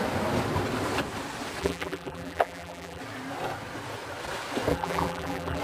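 Rushing sea water and wind around a sailing trimaran driving through heavy, breaking waves, with a few sharp knocks of the hull and rigging.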